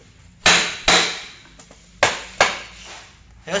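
Claw hammer striking a wooden door-stop strip on a wooden door frame: four sharp blows in two pairs, each with a short ringing tail.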